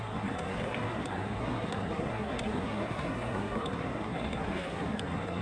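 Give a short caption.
Steady low hum and rumble of ship and tugboat engines heard from across the harbour, with wind on the microphone.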